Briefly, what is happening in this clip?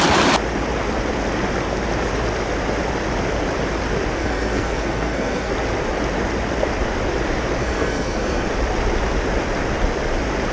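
A rocky trout river flowing and splashing. It starts as a soft hiss.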